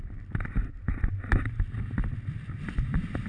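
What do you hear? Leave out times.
Wind rushing over an action camera's microphone while riding down a snowy slope, with the rough scrape and rumble of sliding over snow and scattered knocks and clicks from handling the camera.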